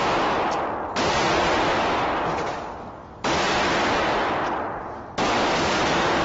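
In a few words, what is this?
gunshot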